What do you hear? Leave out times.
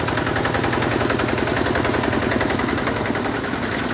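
Single-cylinder diesel engines of two-wheel walking tractors chugging as they pull trailers through mud, passing close by one after another.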